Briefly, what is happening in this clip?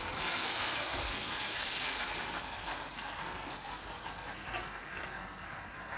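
Automatic wire mesh welding line running.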